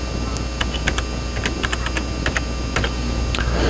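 Computer keyboard keys clicking faintly and irregularly as a word is typed out, with a low steady hum underneath.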